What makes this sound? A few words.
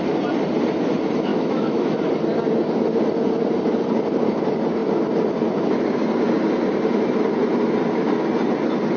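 train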